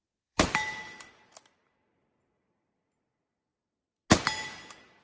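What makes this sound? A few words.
rifle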